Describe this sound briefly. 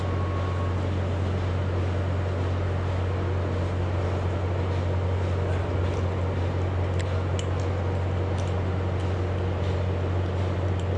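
Steady low hum and hiss from the C11 325 steam locomotive standing on the station turntable as it is slowly swung round.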